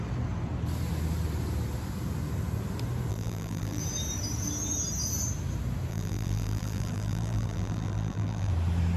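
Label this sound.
train locomotive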